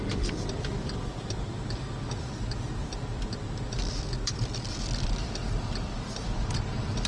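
Car turn signal ticking steadily inside the cabin over low engine and road rumble, with one sharper, louder click about four and a half seconds in.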